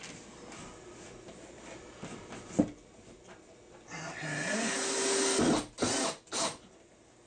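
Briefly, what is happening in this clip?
Cordless drill-driver driving screws to fasten a metal transfer switch box into the wall.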